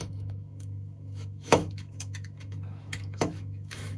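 A few sharp taps and clicks from a hand tool being worked along the edge of a window film against the glass and frame, the loudest about two seconds in and another about a second and a half later, over a steady low hum.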